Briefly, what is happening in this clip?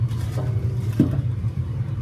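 Steady low rumble of kitchen equipment at a dorayaki griddle, with faint sizzling of batter cooking on the hot plate. A few light knocks of the lid and utensils come through it.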